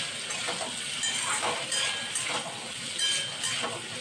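Metal spatula stirring diced potatoes in a metal kadhai, scraping and clinking against the pan at irregular moments over a steady sizzle of hot oil.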